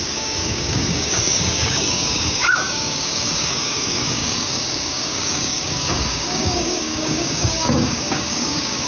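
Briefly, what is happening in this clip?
A steady hiss of room noise, broken by a few light knocks and taps as glue sticks and paper strips are handled on a tabletop.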